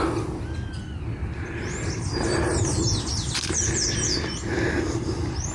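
Small birds chirping: a quick flurry of high, downward-sweeping chirps starting about one and a half seconds in, with a single sharp click partway through.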